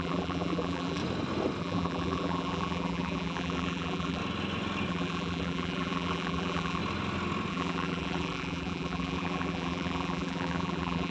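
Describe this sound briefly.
Small petrol engine driving a boat-mounted net hauler, running steadily at constant speed as the gillnet is wound in.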